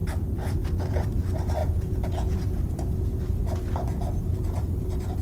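A pen writing by hand on a sheet of paper: a faint, irregular run of short scratching strokes over a low steady hum.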